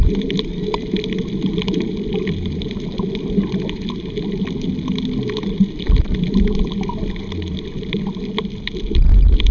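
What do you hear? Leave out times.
Muffled underwater sound picked up by a submerged camera.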